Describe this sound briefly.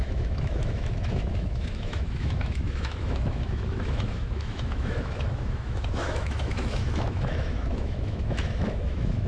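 Heavy wind rumble on the microphone of a camera riding along on a mountain bike, steady throughout, with a few short sharp knocks or rattles standing out.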